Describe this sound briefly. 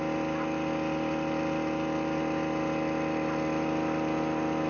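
Gas-powered earth auger's small engine running steadily at high speed.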